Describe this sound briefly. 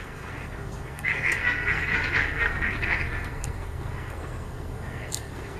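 Ducks quacking on the marsh.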